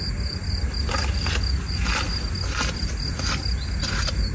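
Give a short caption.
An insect chirring: a steady, high, faintly pulsing trill that runs on without a break, over a low rumble, with scattered light clicks.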